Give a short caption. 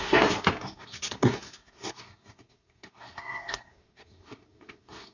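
Plywood panels being handled and stacked: a series of irregular scraping and sliding bursts as boards rub and knock against each other.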